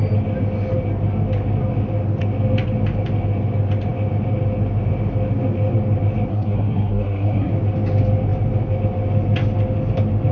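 Steady low hum of indoor machinery with a faint steady whine above it, and a few light, scattered clicks and taps.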